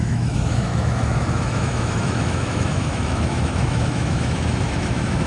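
Standard combine harvester running steadily while harvesting rice, its engine and machinery giving a constant deep hum.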